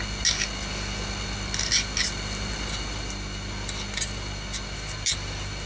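Metal tweezers clicking against a petrol lighter's metal insert while packing cotton wool into it: scattered light, sharp metallic ticks, several close together about two seconds in and the sharpest near the end.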